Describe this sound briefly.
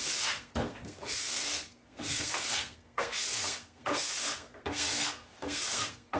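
Wax being worked off a snowboard base by hand with a scraper or brush.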